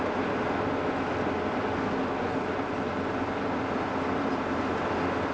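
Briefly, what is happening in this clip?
A car driving on a road: steady engine hum and road noise.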